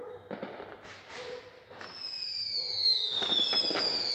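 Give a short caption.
Distant fireworks.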